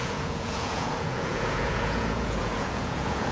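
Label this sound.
car traffic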